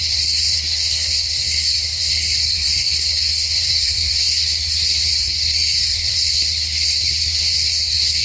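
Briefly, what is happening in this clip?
Chorus of insects chirring.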